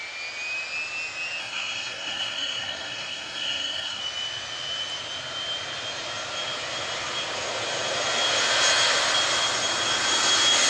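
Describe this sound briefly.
Boeing 737-300 jet's CFM56-3 turbofan engines spooling up to takeoff power for the takeoff roll.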